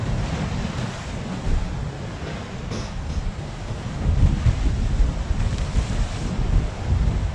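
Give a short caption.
Sea waves breaking and washing on a rocky shore, a steady noise of surf.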